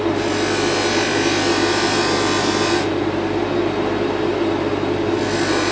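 Bench polishing motor running steadily as a metal watch bracelet link, held in a wooden block, is pressed against its spinning stitched cotton mop. Each of the two contacts adds a hiss lasting a couple of seconds, the first starting just after the opening and the second about two-thirds of the way in.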